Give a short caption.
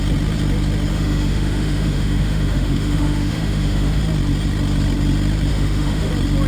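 Small outboard motor running steadily at low trolling speed behind the boat, a constant low hum with a wash of water and wind noise.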